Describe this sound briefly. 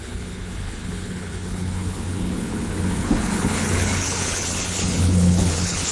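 South Western Railway Class 159 diesel multiple unit running in along the platform.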